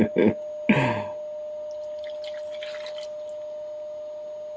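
Potato cooking water poured from a glass into a saucepan of diced potatoes: a few short splashes and drips in the first second or so, then a faint trickle. A steady faint tone hums underneath.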